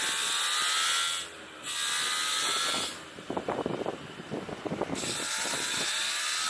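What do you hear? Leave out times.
Homemade model steam turbine driven by a steam jet.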